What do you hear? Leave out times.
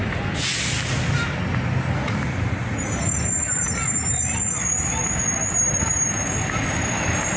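Road traffic on a city avenue, engines and tyres passing.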